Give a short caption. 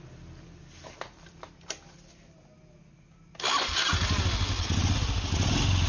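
Honda Absolute Revo 110 single-cylinder four-stroke engine at idle, dying away to almost nothing as the carburettor idle screw is backed out too far. A couple of light clicks follow.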